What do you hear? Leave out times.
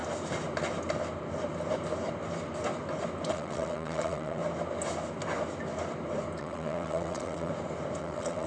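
Wire whisk beating thick cake batter by hand in a plastic bowl: a steady, rapid swishing and clicking of the wires through the batter and against the bowl.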